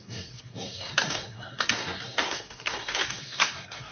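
Rapid, irregular light clicks and taps on a glazed tile floor as a kitten scampers and pounces around bare feet. The clicking starts about a second in.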